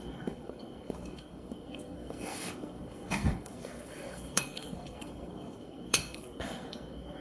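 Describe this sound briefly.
Metal spoon clinking and scraping in a bowl of ramen broth as it scoops, with a few sharp clinks and soft eating sounds in between.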